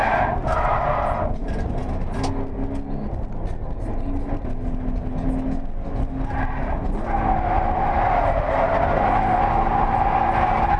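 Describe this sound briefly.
Toyota 86 (ZN6) with its stock 2.0-litre flat-four, heard from inside the cabin, revving hard under load while the rear tyres squeal through long drift slides. The squeal breaks off briefly several times between slides as the engine note rises and falls.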